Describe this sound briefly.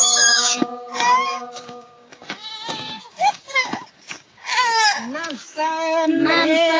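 Women's voices singing in the Red Dao folk style, the pitch sliding and wavering, with short breaks in the line, over a steady held tone underneath.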